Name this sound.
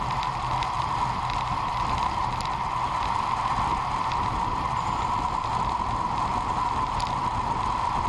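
bicycle riding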